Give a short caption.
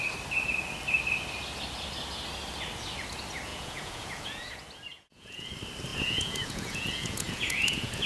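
Woodland songbirds chirping and trilling.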